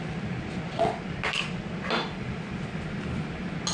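A few light clicks and clinks of kitchen containers: a plastic lid taken off a baking powder can and a metal teaspoon tapping at it, one clink ringing briefly.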